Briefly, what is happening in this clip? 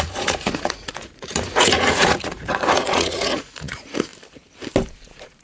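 Close-miked, loud crunching and chewing of carbonated ice, one crunch after another.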